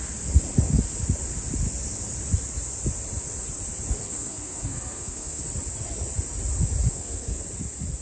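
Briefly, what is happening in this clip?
Steady high-pitched drone of insects, shrilling without a break, over irregular low knocks and bumps.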